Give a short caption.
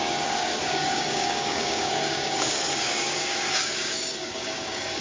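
CNC router running and cutting sheet material, a steady whine with two held tones over a dense cutting noise.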